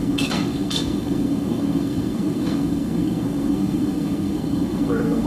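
A plastic drafting triangle being handled and laid on the paper, giving two sharp clicks about half a second in and a fainter one later, over a steady low hum.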